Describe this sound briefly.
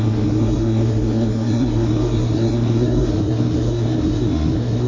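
Light aircraft's engine and propeller running steadily in cruise flight, heard from inside the cockpit as a loud, even drone.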